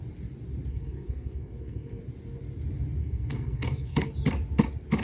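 Stone pestle pounding a spice paste in a stone mortar: sharp knocks about three a second, starting about three seconds in. Insects chirr steadily in the background.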